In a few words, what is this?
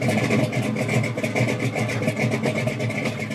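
car engine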